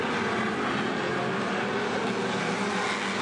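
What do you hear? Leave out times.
Several banger racing cars' engines running hard at once, with engine notes rising and falling as the cars accelerate and lift around the track.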